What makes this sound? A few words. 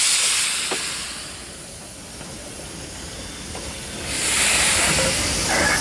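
steam locomotive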